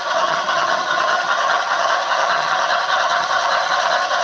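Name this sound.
model train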